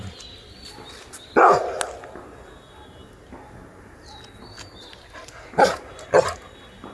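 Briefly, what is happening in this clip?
Adult yellow Labrador retriever barking.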